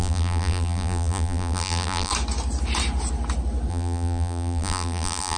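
Light plastic clicks and taps as an Aiwa TA-164 portable cassette player and a cassette case are handled and turned over in the hands, over a steady low hum.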